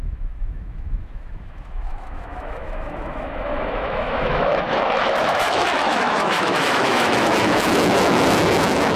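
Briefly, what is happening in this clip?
MiG-29 fighter jet's twin turbofan engines: a low, distant rumble for most of the time.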